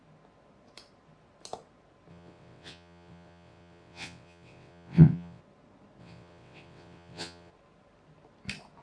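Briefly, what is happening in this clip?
Small plastic parts of a solar toy kit and a craft knife clicking and tapping against each other as the parts are worked into place by hand. About a dozen scattered sharp clicks.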